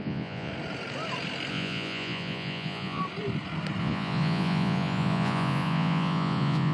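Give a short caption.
Children's voices and scattered clicks.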